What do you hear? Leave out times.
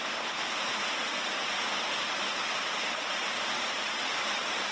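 Water pouring in a continuous curtain from a wooden flume bridge and splashing onto the river surface below: a loud, steady rushing splash.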